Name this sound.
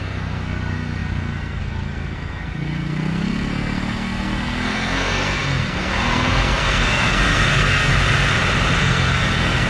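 motorcycle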